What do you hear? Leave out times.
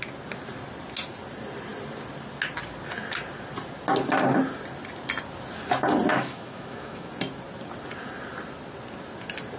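Plastic and metal parts of a Haibo Origin 1 baitcasting reel clicking and rattling as it is taken apart by hand, with small screws handled and the side cover worked loose.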